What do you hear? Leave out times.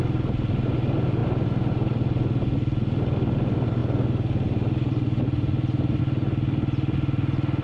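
Motorcycle engine running steadily while riding, its pitch holding level with no revving up or down.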